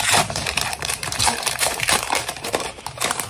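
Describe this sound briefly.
Pokémon trading-card booster pack being torn open.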